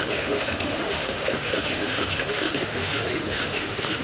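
Soft bubbling of boiling water in an aluminium pot as coarse rice flour is sprinkled in and stirred with a steel ladle, with many faint irregular small clicks.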